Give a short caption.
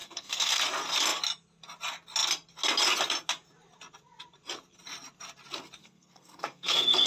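Loose steel pieces clinking, scraping and rattling against each other as a hand digs through a pile of metal scrap, in several long rattling scrapes with single clinks between them.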